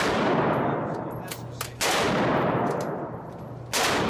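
Three single gunshots about two seconds apart, each a sharp crack with a long echoing decay in an indoor shooting range.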